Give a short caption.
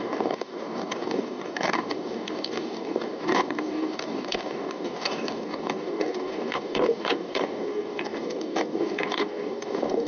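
Metal hand tools and engine parts clinking, tapping and rattling in irregular clusters of sharp clicks as pipes and components are refitted on a car engine.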